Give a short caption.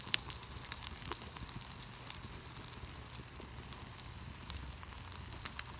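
Wood campfire crackling faintly: scattered, irregular pops and snaps over a soft hiss.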